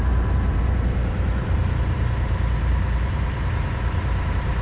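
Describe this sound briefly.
Boat engine running steadily with a deep drone.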